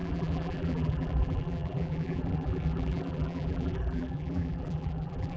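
Cabin noise of a Scania articulated bus under way: a steady low engine and road drone, with a faint high whine coming and going.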